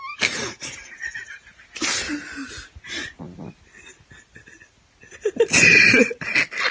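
Breathy, wheezing laughter in short irregular bursts, with a brief rising squeal at the start and the loudest fit about five and a half seconds in.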